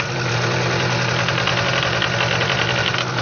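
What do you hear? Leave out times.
Scroll saw running and cutting through a thick block of wood: a steady motor hum with a fast, even buzz from the blade's strokes, broken by a few short, sudden gaps.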